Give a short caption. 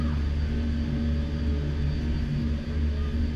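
Chairlift machinery running.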